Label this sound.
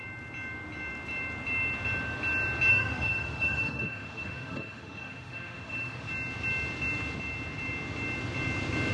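crossing bell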